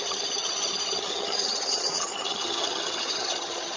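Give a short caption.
A small live-steam garden-railway locomotive running along the track: a steady hiss of steam with the rattle of its wheels on the rails.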